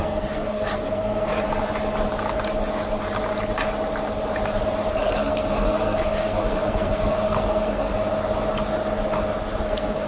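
Slush machine dispensing slush into a plastic cup: wet squishing and crackling as the icy slush falls in, over the machine's steady hum.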